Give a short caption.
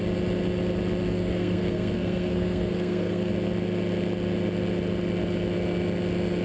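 Motorized hang glider trike's engine and propeller running at a steady cruise in flight, a loud, even drone mixed with rushing air.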